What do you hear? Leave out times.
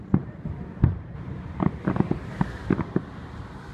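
Aerial fireworks going off in a quick, irregular series of bangs and pops.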